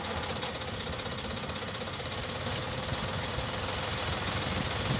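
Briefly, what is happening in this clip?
Tractor diesel engine running steadily.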